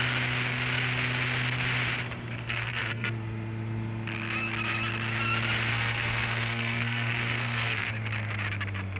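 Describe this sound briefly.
Honda CBF600S's inline-four engine heard from the bike while riding.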